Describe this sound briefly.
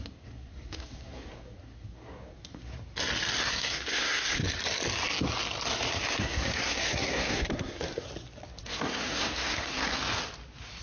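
Foil wrappers of 2018 Illusions football card packs being torn open and crinkled by hand, in bursts with a few short pauses and occasional soft knocks.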